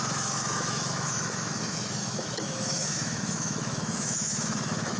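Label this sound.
vehicle engine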